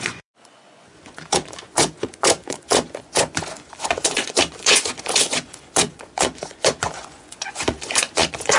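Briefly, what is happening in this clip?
Slime being pressed and squeezed by hand, giving rapid crackling and popping as air pockets in it burst.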